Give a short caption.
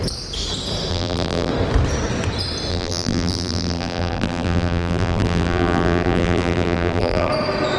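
Basketball game sounds echoing in a large gym: the ball bouncing on the court with sharp knocks, over a steady background of voices from players and spectators.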